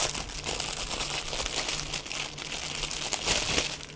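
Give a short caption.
Small clear plastic bags of diamond painting drills crinkling continuously and unevenly as they are picked up, handled and sorted by hand, with a faint steady low hum underneath.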